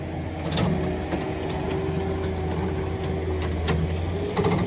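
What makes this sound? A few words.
track loader engine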